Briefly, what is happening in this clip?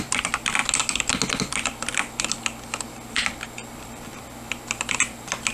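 Continuous typing on a JamesDonkey RS2 gasket-mount, hot-swap mechanical keyboard with linear switches (Huano on the main keys) and EVA foam sandwich: a quick, steady stream of keystroke clacks.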